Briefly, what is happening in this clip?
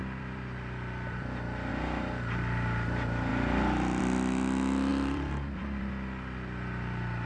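BMW R1100R's air/oil-cooled boxer twin engine, recorded from under the seat while riding, its revs climbing and dropping several times as the bike accelerates and rolls off again.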